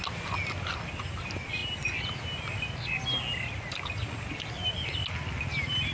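Small birds chirping over and over, with a low steady hum beneath them. A few sharp clicks come from steamed snail shells being handled and eaten, the loudest about five seconds in.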